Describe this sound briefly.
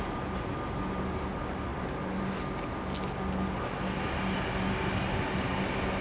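Melbourne suburban electric train passing and pulling away, its wheels giving a rapid clickety-clack over the rail joints.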